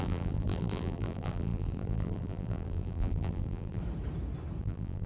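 R142 subway train running through the station without stopping, its wheels clacking over the rail joints a few times. The rumble fades steadily as the train pulls away.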